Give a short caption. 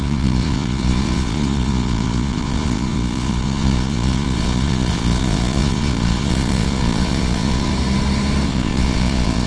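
Racing kart engine running hard, heard from on board the kart, with its pitch rising and falling as it accelerates and slows.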